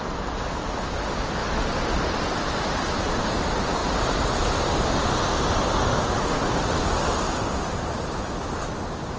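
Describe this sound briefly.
Ocean surf breaking and washing over rocks close by.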